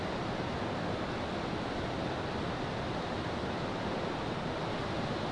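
Steady rushing of a fast-flowing river, an even, unbroken wash of water noise.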